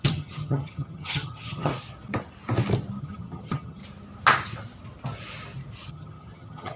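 Bread dough being kneaded by hand on a plastic mat: irregular soft knocks and thumps, one sharper knock about four and a half seconds in.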